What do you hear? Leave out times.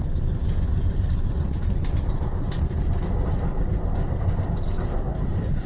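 Tyne and Wear Metro train running along the track, heard from on board: a steady low rumble with scattered clicks from the wheels on the rails.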